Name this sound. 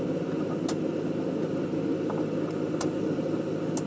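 plastic parts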